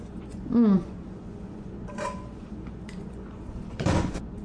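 A woman's brief falling "mmm" while tasting food, about a second in. Near the end comes a short clatter of kitchenware being handled or set down.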